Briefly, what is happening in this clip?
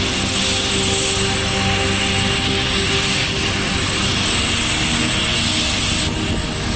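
AgustaWestland AW139 twin-turbine helicopter running on the ground with its rotor turning: a steady turbine whine over a constant rotor hum, holding the same pitch throughout.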